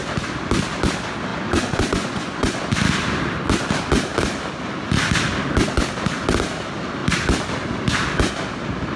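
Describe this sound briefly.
Aerial fireworks bursting overhead in a continuous barrage.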